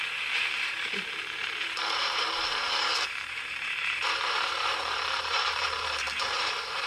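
A small bass speaker driven by a lightsaber sound board gives out a rough, distorted noise that shifts abruptly in tone every second or two. It comes from a test of running the speaker off the board, a result that sounds really bad.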